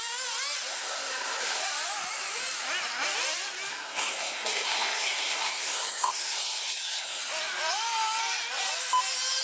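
Several 1/8-scale nitro RC buggy engines racing, their high-pitched whine rising and falling as they accelerate and brake around the track. Two short beeps sound about six and nine seconds in.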